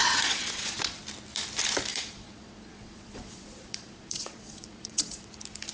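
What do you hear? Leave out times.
A deck of tarot cards being shuffled and handled: scattered sharp snaps and clicks of the cards.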